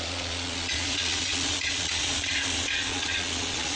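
Light clicks and taps of chopsticks against plates and the tabletop barbecue grill, about three a second, over a steady low hum and faint hiss.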